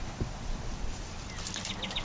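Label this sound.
bird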